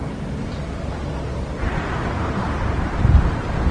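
Wind buffeting the microphone: a steady low rumble that grows gustier about halfway through.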